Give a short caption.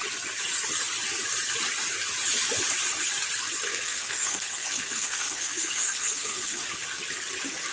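Forest ambience: a steady high-pitched hiss with no distinct calls or events.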